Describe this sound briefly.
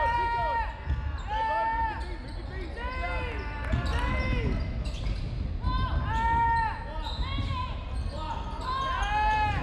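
Indoor basketball game echoing in a large hall: a basketball bouncing on the hardwood court.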